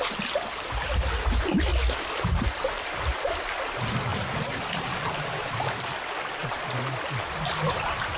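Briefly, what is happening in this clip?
A small river flowing and trickling in a steady, faint wash.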